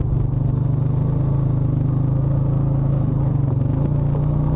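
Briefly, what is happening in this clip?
Honda quad's single-cylinder four-stroke engine running steadily as the ATV rides a dirt trail.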